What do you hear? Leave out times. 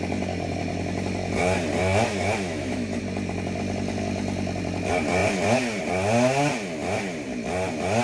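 Chainsaw working on a dead tree, idling steadily and revved up several times.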